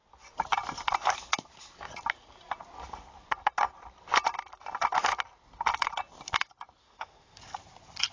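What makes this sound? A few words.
airsoft rifle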